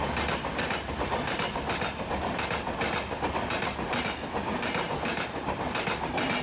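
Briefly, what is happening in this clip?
WAP-7 electric locomotive and its express passenger train passing at speed.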